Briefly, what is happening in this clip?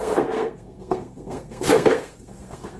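Cardboard box flaps being pulled open and handled, scraping and rustling in three bouts.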